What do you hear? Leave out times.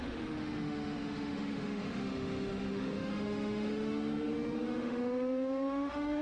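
Sport bike engine at track speed, recorded onboard with wind noise.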